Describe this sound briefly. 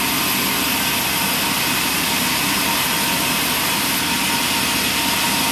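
Large stationary band sawmill running steadily while boards are sawn, a constant mechanical noise with a steady high whine.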